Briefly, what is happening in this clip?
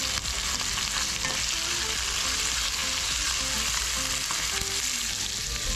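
Sliced onions and green chillies sizzling in hot oil in a metal kadhai, stirred with a steel ladle: a steady frying hiss as the onions are browned.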